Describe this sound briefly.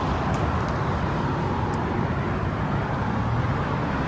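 Steady low rumble of an idling car engine, with a few faint clicks.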